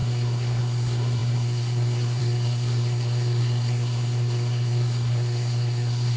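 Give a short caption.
Jeweler's electric polishing motor running with a steady, loud hum while a gold chain is polished.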